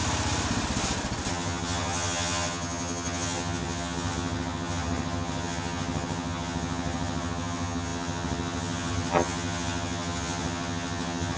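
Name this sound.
bandsaw mill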